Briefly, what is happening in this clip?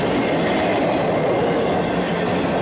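Union Pacific double-stack intermodal freight cars rolling past close by: a steady, loud rumble of steel wheels on rail.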